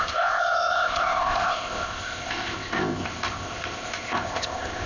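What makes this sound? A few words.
rooster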